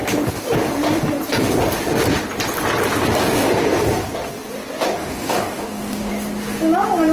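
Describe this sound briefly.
Indistinct voices in the background, with scattered knocks and rustling as bags and luggage are handled.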